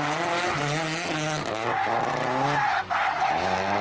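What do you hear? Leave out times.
Drift car's engine revving hard, its pitch swinging up and down as the throttle is worked through a slide.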